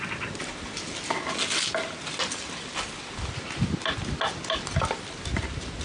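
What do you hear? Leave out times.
Kitchen knife chopping mushrooms on a wooden cutting board.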